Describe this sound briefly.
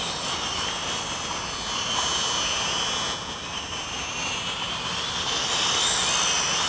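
Small toy quadcopter's motors and propellers whining overhead, the pitch wavering up and down and the sound swelling and fading as the throttle changes.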